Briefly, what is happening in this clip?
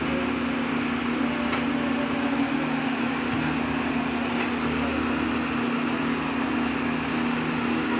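Steady mechanical hum with a constant low drone, unchanging throughout, and a few faint ticks over it.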